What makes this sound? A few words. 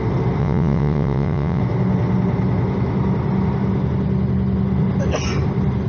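bus engine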